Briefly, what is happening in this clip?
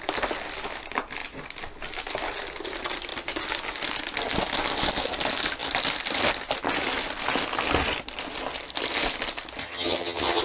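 Clear plastic air-column cushion packaging crinkling and rustling as it is handled.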